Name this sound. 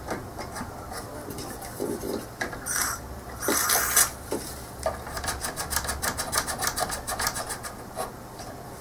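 aerosol spray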